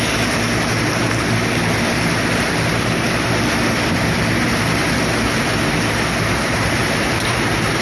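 Boat motor running steadily under the rush of churning river water, with wind buffeting the microphone.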